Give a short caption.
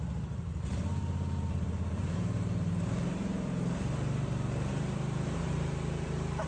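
Riding lawn mower's small engine running with a low drone, its speed shifting a few times.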